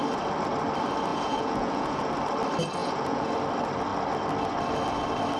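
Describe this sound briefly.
Edgwick metal-turning lathe running steadily, with its gear whine, as it turns a brake anchor peg in the chuck.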